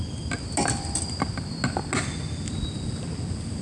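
Fibreglass armour parts clicking and knocking as they are handled, with one sharp click about two seconds in as a side piece snaps onto the chest plate, held by a strong magnet. A faint steady high insect buzz runs underneath.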